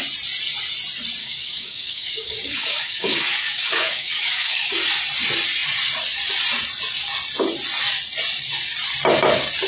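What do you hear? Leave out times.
Dried Bombay duck and tomato mixture sizzling in a nonstick frying pan just after liquid is added.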